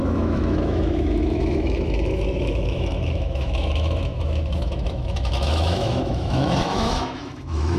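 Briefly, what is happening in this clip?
Fifth-generation Chevrolet Camaro's engine running at low revs as the car rolls past and pulls away on wet pavement, with the revs rising and falling a little.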